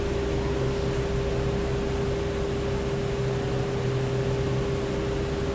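Steady machine hum with a constant mid-pitched tone over a lower drone and an even hiss, unchanging throughout.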